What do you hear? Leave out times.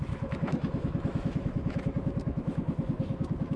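Outrigger fishing boat's engine running under way with a fast, even chugging pulse.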